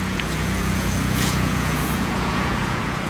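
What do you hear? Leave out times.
Steady low hum of outdoor street ambience with traffic, even throughout with no sudden events.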